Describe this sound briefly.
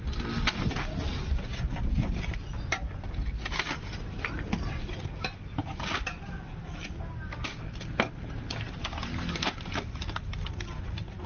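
Stainless steel tongs, fork and scissors clicking and scraping on a steel tray as fried jumbo meatballs are snipped into pieces, in scattered sharp clicks over a steady low rumble.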